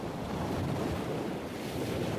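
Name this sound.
waves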